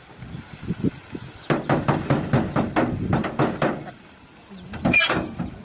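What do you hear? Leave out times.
Irregular knocks and thumps of a rice sack being handled against the metal grain outlet of a combine harvester.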